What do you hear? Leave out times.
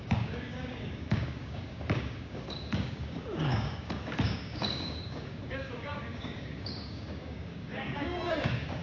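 A basketball being dribbled on a hardwood gym floor during a game, with scattered short high squeaks and the echo of a large gym.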